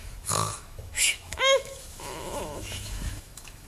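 A child fake-snoring with short, noisy, rasping breaths, then one brief voiced sound rising and falling in pitch a little under two seconds in.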